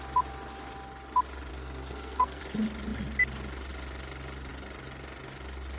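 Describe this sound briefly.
Film-leader countdown effect.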